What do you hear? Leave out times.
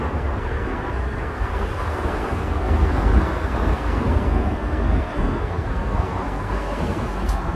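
Car driving slowly through town traffic: a steady low rumble of engine and tyre noise, with some wind on the microphone.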